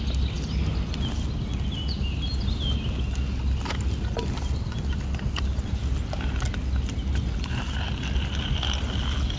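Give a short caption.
Woodland ambience.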